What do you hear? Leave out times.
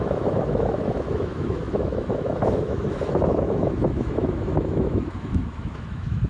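Wind buffeting the microphone over the road noise of a slowly moving car.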